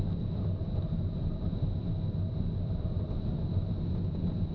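Steady rush of air around a glider's cockpit in flight, with a low drone underneath.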